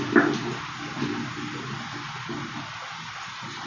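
Pages of a Bible being leafed through and turned, with a couple of sharp handling knocks near the start, picked up by a handheld microphone.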